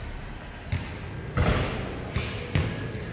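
Basketball bouncing on a concrete court: three thuds about a second apart, the middle one loudest.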